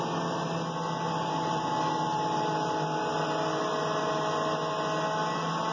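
Hydraulic test stand running an Eaton 54 series hydrostatic pump and two-speed motor under drive pressure. It gives a steady, loud mechanical hum with several held tones over a rushing noise.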